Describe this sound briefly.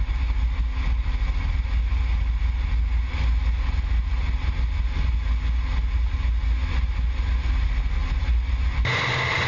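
Mi-24 attack helicopter in flight, heard from a camera mounted on the outside of its nose: a steady, loud rumble of engines, rotor and rushing air.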